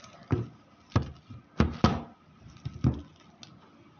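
About six sharp knocks and thuds at irregular intervals, as objects are handled and set down on a hard surface.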